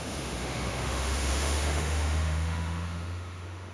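A vehicle driving through a flooded ford: a low engine drone and the rush of water swell to a peak about two seconds in, then fade.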